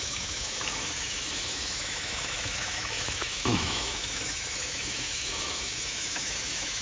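Hot tap water running steadily from the kitchen faucet onto the lid of a pressure cooker in a stainless steel sink, cooling the cooker so its pressure drops.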